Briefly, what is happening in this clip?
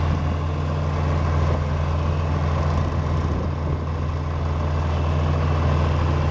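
John Deere 4020's six-cylinder diesel engine idling steadily.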